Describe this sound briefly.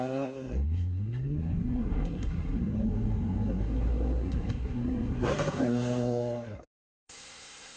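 BMW E30's engine accelerating hard, heard from inside the cabin.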